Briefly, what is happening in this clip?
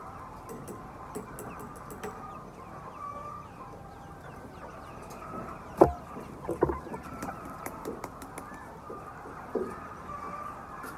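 A large flock of white chickens clucking together in a steady, dense chatter, broken by scattered sharp taps and knocks.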